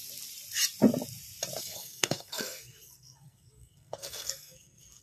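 Flat metal spatula scraping and knocking against a karahi as fried papaya pieces are scooped out, over a hot-oil sizzle that dies away about halfway through as the pan empties.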